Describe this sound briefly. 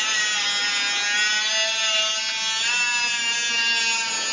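Pneumatic cut-off tool with a small abrasive wheel spinning up to a loud, high whine.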